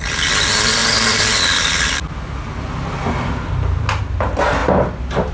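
A loud, even hiss for about two seconds that cuts off abruptly. It is followed by scraping and knocking handling noises on a workbench over a steady low hum.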